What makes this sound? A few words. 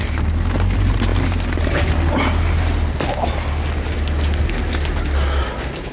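footsteps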